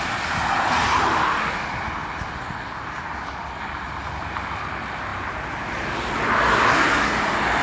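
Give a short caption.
Cars passing one after another at speed on a multi-lane highway.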